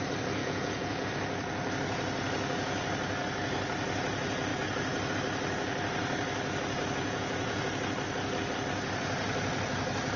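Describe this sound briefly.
2011 Cummins ISX12 inline-six diesel engine idling steadily.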